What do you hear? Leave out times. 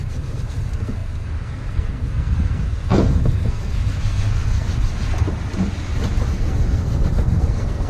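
Rag rubbing and wiping a plastic coolant reservoir.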